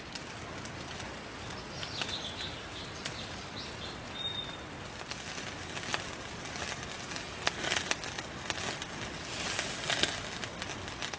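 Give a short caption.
Skewers of meat and fish balls sizzling and crackling on a grill pan over a portable gas stove, a steady hiss with many small pops.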